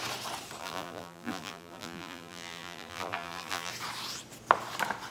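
Pages of a large hardcover picture book being turned by hand, with paper rustling and flapping and a sharp tap a little before the end.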